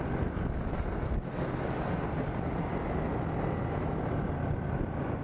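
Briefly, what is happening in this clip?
Yamaha motorcycle ridden at speed.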